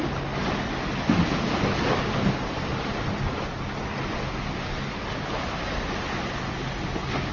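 Sea waves washing and splashing against breakwater rocks, with wind buffeting the microphone and a faint low steady hum underneath.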